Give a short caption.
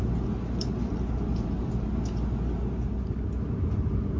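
Train heard from inside the passenger carriage: a steady low rumble with scattered light clicks.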